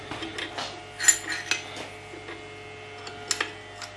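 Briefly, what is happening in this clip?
Steel parts of a milling machine power feed mount clinking and knocking as they are handled.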